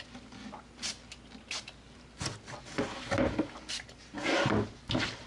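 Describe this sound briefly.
Quick spritzes from a pump spray bottle of teal ink spray misting onto a canvas.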